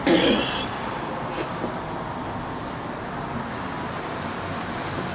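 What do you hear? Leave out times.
Passing street traffic.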